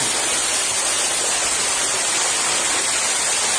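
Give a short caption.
Artificial waterfall: a curtain of water pouring off a stone grotto into a swimming pool, heard from just behind it as a loud, steady rush.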